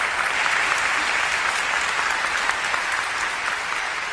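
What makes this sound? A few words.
applause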